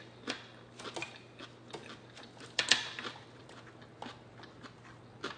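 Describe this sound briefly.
Close-up eating sounds: chewing and crunching of a mouthful of salad greens, with scattered sharp clicks and taps.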